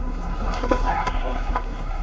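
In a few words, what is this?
car horn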